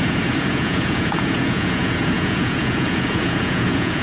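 Steady low rumble inside a car cabin from the car's running engine and ventilation.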